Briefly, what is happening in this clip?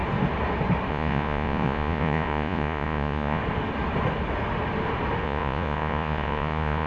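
Passenger train running at speed, heard from an open coach doorway: a steady rumble and rush of air with clatter of wheels over the rails.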